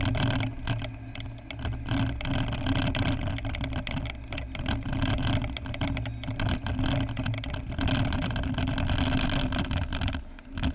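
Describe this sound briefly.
A car's engine and road noise heard from inside the cabin.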